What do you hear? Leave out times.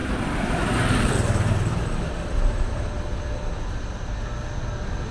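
City street traffic.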